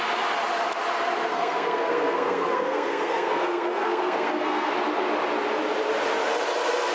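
Loud, steady car engine and road noise, its engine tones drifting slowly in pitch without sharp revs. It starts and stops abruptly.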